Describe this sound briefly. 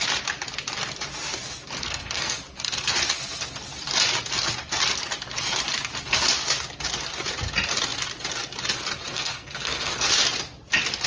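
Parchment paper crinkling and rustling as sugar cookie dough is rolled out on it, in an irregular run of small crackles.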